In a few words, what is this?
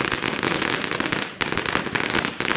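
firecrackers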